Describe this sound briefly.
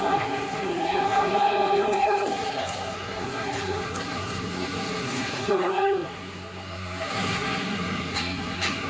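Commuter train running.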